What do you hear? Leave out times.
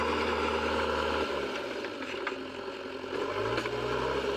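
JCB 3DX backhoe loader's diesel engine running while the loader pushes and levels sand.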